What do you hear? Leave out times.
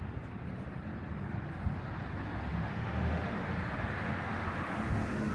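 A vehicle passing.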